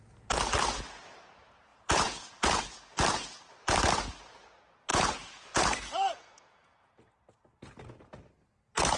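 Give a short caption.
Gunfire from a competition shooter.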